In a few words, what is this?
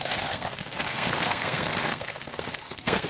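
plastic sheet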